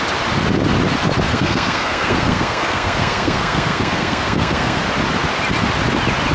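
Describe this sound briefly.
Steady rushing of wind through the trees.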